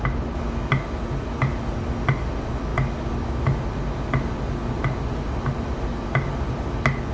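Steel hand plane iron stroked back and forth flat on its back on a leather strop, polishing the back: a short click at a steady pace of about three every two seconds, one with each stroke. The clicks stop shortly before the end, as the iron is lifted off.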